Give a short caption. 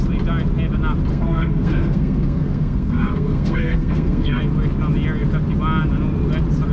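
Interior drone of a Morris Minor's small four-cylinder engine and road noise inside the cabin while driving, heard under a man's talking.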